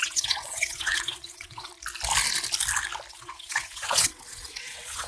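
Electric hand mixer switched on and whipping cream mixed with chocolate ganache in a glass bowl. The motor whines steadily while the beaters splash through the still-liquid cream, and the motor's pitch changes about three and a half seconds in.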